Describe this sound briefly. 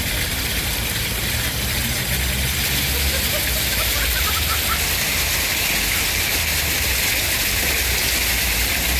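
Wind buffeting the microphone: a steady rushing noise with an uneven low rumble, and faint voices behind it.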